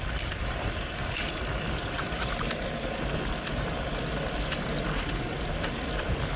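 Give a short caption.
Wind buffeting a bicycle-mounted GoPro microphone together with tyre noise of a tandem bicycle rolling on a paved lane, a steady low rumble with scattered light ticks.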